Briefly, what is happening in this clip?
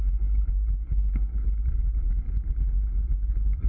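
Mountain bike descending a dirt and gravel trail at speed, heard from a bike-mounted camera: a steady heavy rumble of wind and tyre noise, with constant small rattles and clicks from the 29er's tyres and frame over the rough ground.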